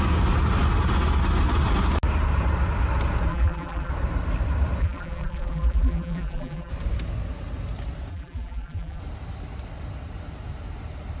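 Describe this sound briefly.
Road and wind rumble inside a moving car with a window open, a steady low noise.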